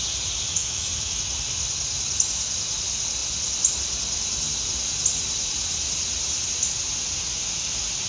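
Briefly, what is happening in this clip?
Steady high-pitched insect chorus.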